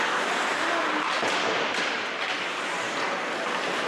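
Ice hockey play: a steady scraping hiss of skates on ice and arena noise, with a sharp knock about one and a half seconds in and two lighter clicks after it.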